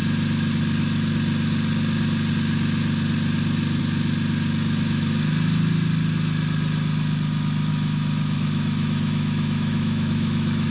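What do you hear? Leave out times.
BMW E46 M3's S54 straight-six engine idling steadily.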